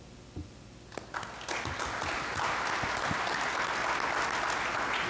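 Audience applauding. After a quiet start, a few scattered claps come in about half a second in and build into steady applause by about one and a half seconds in.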